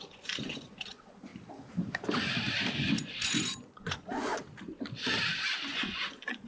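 Spinning reel whirring and clicking in three short bursts as a hooked fish is played on a bent rod.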